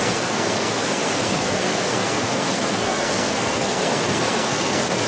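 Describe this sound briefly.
Upland river rushing over rocks and small falls: a steady rush of water.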